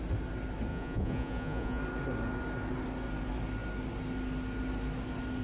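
Steady machinery hum: a constant noisy drone with a low steady tone and a fainter higher whine under it. One sharp click about a second in.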